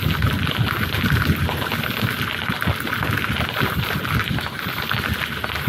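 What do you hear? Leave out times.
Bicycle tyres rolling over a gravel forest path: a continuous crackle of small clicks over a low rumble.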